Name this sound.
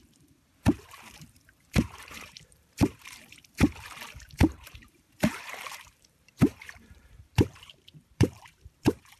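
catfish clonk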